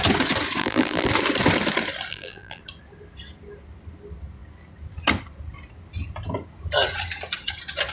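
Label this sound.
rattling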